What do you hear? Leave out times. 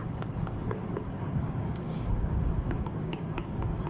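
Metal spoon stirring a thick banana-and-yogurt mixture in a ceramic bowl, with irregular light clinks and scrapes as it touches the bowl.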